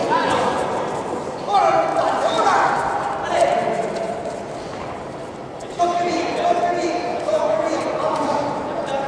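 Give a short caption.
Voices shouting and calling out in an echoing sports hall during a boxing bout, with occasional thuds.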